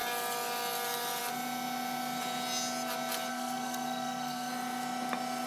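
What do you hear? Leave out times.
Marunaka thickness planer running with a steady hum as a hardwood board is fed through, the cutter head planing the wood.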